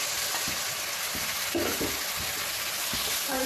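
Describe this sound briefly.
Freshly added chopped tomatoes sizzling in hot oil in a steel kadhai, stirred with a perforated steel skimmer spoon that scrapes along the pan.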